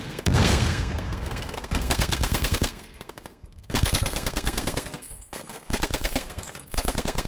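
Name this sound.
machine gun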